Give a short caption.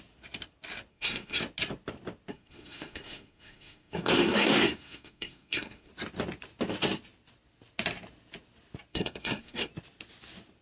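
Steel combination spanners clinking, clacking and scraping on the collet nut of an electric mushroom drill as the collet holding the bit is tightened.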